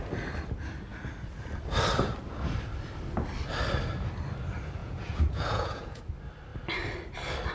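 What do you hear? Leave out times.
A man breathing heavily.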